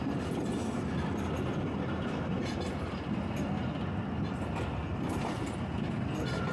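Pak Business Express passenger train running along the track, heard from aboard a coach: a steady rumble of the wheels on the rails with a few sharp clacks from rail joints.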